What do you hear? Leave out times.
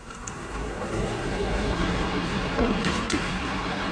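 Kidemet 2000 traction elevator.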